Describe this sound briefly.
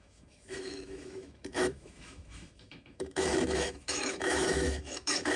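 Round chainsaw file being pushed by hand through a chain's cutter tooth, a rhythm of rasping strokes.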